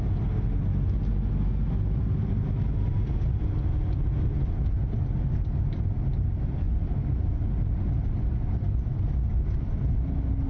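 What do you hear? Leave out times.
Steady low rumble of engine and road noise inside a moving passenger van's cabin.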